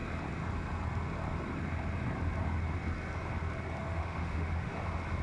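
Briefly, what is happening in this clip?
Steady low drone of a vehicle travelling along a road, with wind noise on the microphone.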